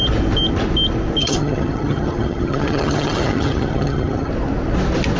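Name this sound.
ticket machine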